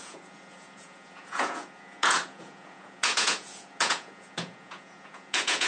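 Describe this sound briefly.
Laminate floor planks being tapped and knocked into place over foam underlay: a string of sharp, irregular knocks.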